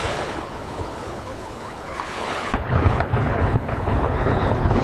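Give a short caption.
Aerial firework shells bursting: a series of sharp bangs, echoing off the nearby mountains.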